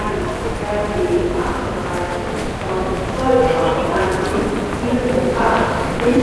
2022 trainstation atmopheric+rolltreppe 001
field recording at a train station with escalator sounds
ambiance, ambient, escalator, field-recording, passenger-train, rail, railroad, railway, train, train-station